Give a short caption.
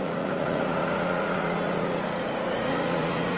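A 4x4 off-road vehicle's engine running, its pitch drifting gently up and down.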